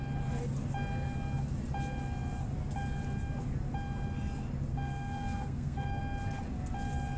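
Ship's general emergency alarm signal sounded over the public-address system as part of the safety briefing: seven short beeps, about one a second, then a long tone that begins near the end. A steady low cabin drone runs underneath.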